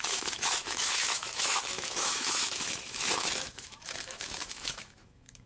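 Wrapper of a trading-card pack being torn open and crumpled by hand: dense crinkling and crackling that thins out and stops about five seconds in.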